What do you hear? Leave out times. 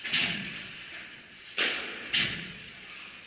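A padel rally: about five sharp hits of the ball off rackets and court surfaces, each echoing in the large indoor hall.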